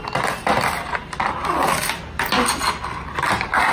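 Irregular plastic clicks and rustles as neckband earphones, their cable and earbuds, are worked out of a moulded plastic packaging tray.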